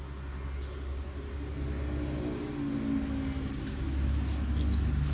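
Low engine rumble of a motor vehicle, growing steadily louder, with a wavering pitch in the middle. A couple of faint clicks come about three and four seconds in.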